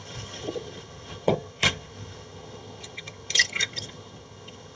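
A raw egg cracked with two sharp taps less than half a second apart, then a softer crackle about two seconds later as the shell is pulled open over a glass jug of sugar.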